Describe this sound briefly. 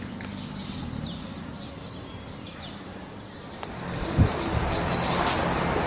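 Outdoor garden ambience with birds calling.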